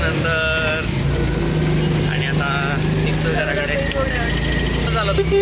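Steady engine drone heard from inside a vehicle on the move, with voices talking over it.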